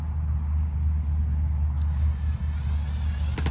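Steady low rumble throughout. Near the end a cordless drill runs briefly, driving a screw into the wooden mounting board.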